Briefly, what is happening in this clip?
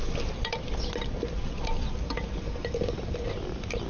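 Clay cooking pot over an open wood fire: irregular sharp crackles and pops over a low background noise, as the pot's contents cook.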